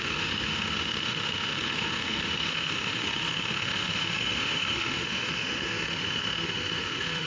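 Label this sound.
tractor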